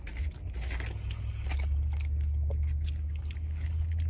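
Close-up chewing of a mouthful of poutine in barbecue sauce, with wet mouth clicks and smacks. A low steady hum underneath grows louder partway through.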